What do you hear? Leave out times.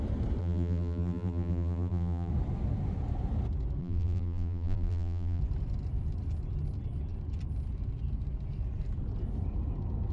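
Car driving along a road, heard from inside: a steady low rumble of engine and tyre noise.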